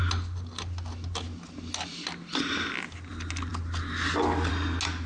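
Small metallic clicks and taps of a hand and small wrench working a wire terminal at the back of a truck alternator, over a steady low hum, with one brief vocal sound about four seconds in.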